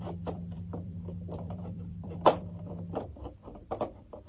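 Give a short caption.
Plastic and metal parts of a Eureka upright vacuum being handled and fitted together: scattered light clicks, knocks and rustles.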